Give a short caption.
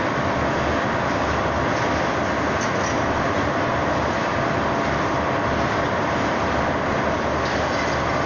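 Wire-drawing machinery running with a loud, steady noise and a faint steady high tone, as wire rod is pulled off a coil.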